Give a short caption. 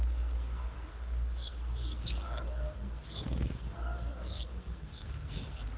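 Small songbirds chirping.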